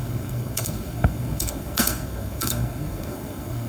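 About five sharp clicks of laptop keys spread over a couple of seconds, pressed to advance the PowerPoint slides.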